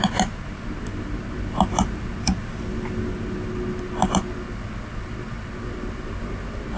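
Computer mouse clicking in short clusters: a few quick clicks at the start, a pair about one and a half seconds in, another pair halfway through, and a quick run of clicks near the end, over a faint room hush.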